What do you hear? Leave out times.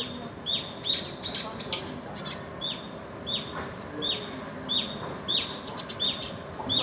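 Small songbirds chirping.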